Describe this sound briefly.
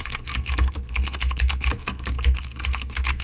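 Fast, continuous typing on a computer keyboard.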